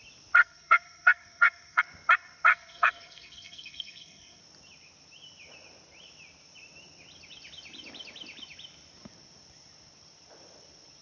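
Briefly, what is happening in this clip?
Osceola wild turkeys calling.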